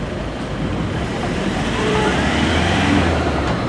Saint-Gilles, Belgium - St Gilles
A lot of traffic passing over cobble-stone paving. I documented the nice sonic textures with Audio Technica BP4029 on wide stereo setting with FOSTEX FR-2LE. Nice.
20 June, ~16:00